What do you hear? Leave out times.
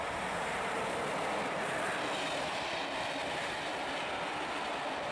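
A locomotive-hauled train of West Coast Railways coaches passing close by, with Class 47 diesel 47746 on the rear.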